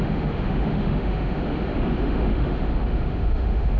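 2023 Jeep Gladiator driving off road, a steady low rumble of engine and tyre noise.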